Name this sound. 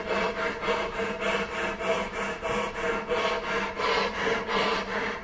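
conch shell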